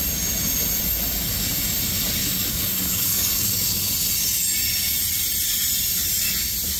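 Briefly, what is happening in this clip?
Freight cars of a CSX mixed freight train rolling past.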